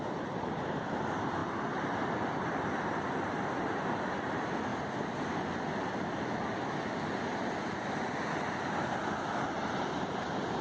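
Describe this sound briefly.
Ocean surf breaking and washing up a sandy beach: a steady rushing noise.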